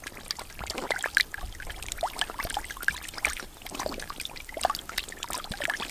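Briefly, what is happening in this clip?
Many fish thrashing in a shallow muddy pool.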